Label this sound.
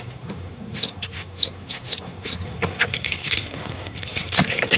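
slime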